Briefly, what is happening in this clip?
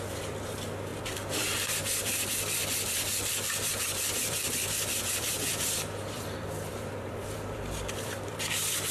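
Sandpaper rubbed by hand in quick back-and-forth strokes along the edge of a wood-veneered cabinet corner, in several spells with short pauses between them, smoothing the veneer edge flush at the corner.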